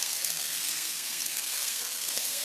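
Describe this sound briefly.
Bubble wrap being twisted and popped by a whole roomful of people at once: a dense, steady crackle of countless small pops that sounds like the world's biggest bowl of Rice Krispies, with faint voices underneath.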